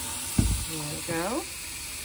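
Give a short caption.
Water from a kitchen faucet running steadily into the clear plastic clean-water tank of a Bissell CrossWave as the tank fills.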